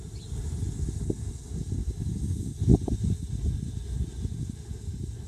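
Low, uneven rumble on the microphone, with one brief louder bump about three seconds in.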